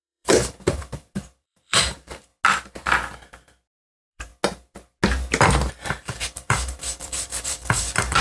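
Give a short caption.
Scattered clinks and knocks as a rusty steel circular saw blade and a plastic bottle of isopropyl alcohol are handled on a cutting mat.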